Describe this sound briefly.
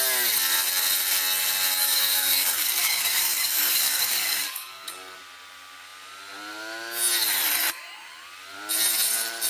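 Homemade table saw with a circular blade driven by a 1000KV brushless drone motor, cutting thin strips of wood. The motor whines, its pitch dipping and recovering under the load of the cut, with loud bursts of cutting noise several times.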